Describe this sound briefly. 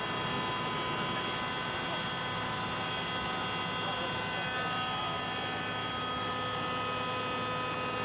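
Single-engine propeller aircraft's engine and propeller running steadily, heard from inside the cabin while taxiing, with a steady whine of several high tones.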